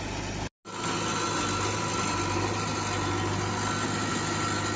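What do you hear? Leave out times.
JCB 3DX backhoe loader's diesel engine running steadily under load as its front bucket pushes and levels soil.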